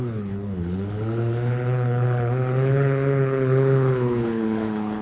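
A race UTV's engine running hard as it goes by, with a short dip in pitch about half a second in, then holding steady before sliding down in pitch and fading near the end.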